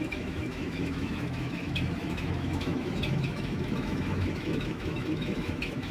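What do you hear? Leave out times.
GAZ-53 dump truck's V8 petrol engine idling steadily.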